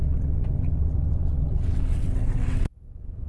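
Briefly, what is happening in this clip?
Steady low hum of an idling truck engine.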